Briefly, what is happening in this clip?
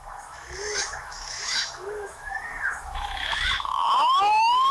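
Green pigeon (punai) lure calls: a run of whistled notes that bend up and down.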